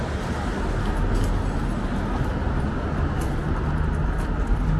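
Downtown street traffic: a steady wash of passing cars' engines and tyres, with a low engine hum building near the end.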